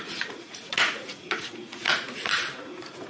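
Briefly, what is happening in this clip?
Snap-fit clips of a Lenovo ThinkPad L440's plastic LCD front bezel clicking into place as the bezel is pressed onto the screen lid: about eight sharp clicks at uneven intervals.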